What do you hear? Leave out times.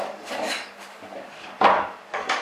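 Table saw running steadily while it cuts thin wooden slats, with a faint shifting whistle over the blade noise.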